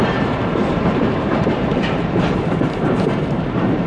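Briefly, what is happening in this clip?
1:29-scale model freight cars rolling along the track, a steady rumble with irregular clicks of the wheels over rail joints.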